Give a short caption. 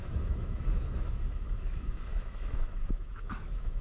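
Wind buffeting an action camera's microphone over rushing, splashing sea water as a stand-up paddleboard rides a wave.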